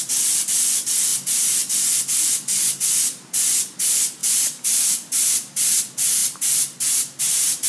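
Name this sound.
airbrush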